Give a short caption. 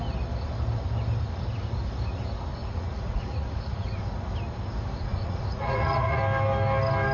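Diesel locomotive air horn of an approaching train.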